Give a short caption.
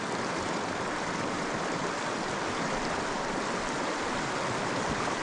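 Creek water running steadily over rocks and riffles, a continuous even rush.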